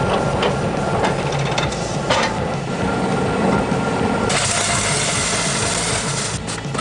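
Electric welding arc crackling and hissing as steel is welded, setting in a little past halfway through.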